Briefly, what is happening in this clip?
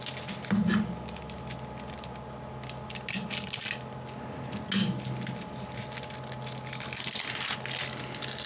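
Foil wrapper of a Jumpstart 2022 booster pack being torn open and crinkled, in faint short bursts with pauses between.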